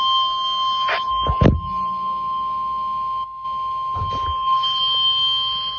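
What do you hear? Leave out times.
NOAA Weather Radio warning alarm tone: a steady, single-pitch beep of about 1050 Hz, the signal that warns of an impending hazard, sent here as part of the required weekly test and heard through a Motorola two-way radio's speaker.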